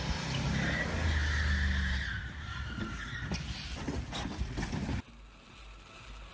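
A pickup truck's tyres skidding and squealing as it slides off the road, with its engine running hard underneath. Several knocks and thuds follow around three to five seconds in. A little past five seconds the sound cuts abruptly to a quieter low rumble of a car driving through heavy rain.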